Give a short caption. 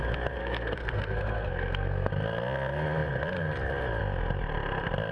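Beta 300 RR two-stroke enduro motorcycle engine, heard close up from the handlebars, revving up and falling back again and again as the bike is ridden along a dirt track. Frequent clicks and rattles sound over the engine.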